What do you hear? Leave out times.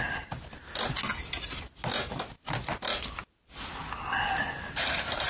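A book page of thin, old paper torn along a deckle-edge tear ruler, ripping in a series of short tears with pauses between them.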